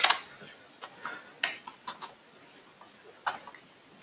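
Computer keyboard keystrokes: a handful of faint, irregular clicks as a few characters are typed.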